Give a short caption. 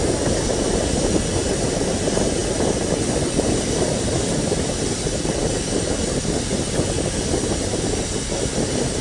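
Distant low rumble of a Falcon 9 first stage's nine Merlin engines in flight, steady and slowly fading.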